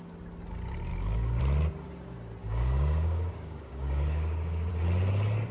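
Homemade mini tractor's drive motor straining in about three surges, each rising in pitch, as the rear wheels spin in sand pulling a chained brick load.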